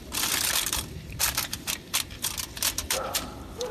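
Aluminium foil crinkling as it is handled around a pot of raw potatoes: a brief rustle about half a second in, then a run of sharp crackles over the next two seconds.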